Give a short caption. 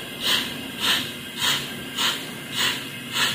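Sound decoder in a Roco model of an Italian State Railways Gr.880 steam tank locomotive.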